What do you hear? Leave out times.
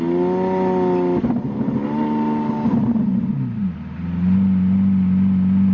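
Lamborghini Aventador's V12 revved while standing still.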